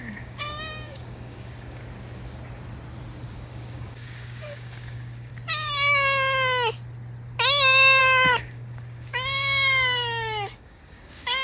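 Grey-and-white domestic cat meowing in complaint at being touched: one short call about half a second in, then four longer, louder meows from about six seconds on, each dropping in pitch at its end. A steady low hum runs underneath.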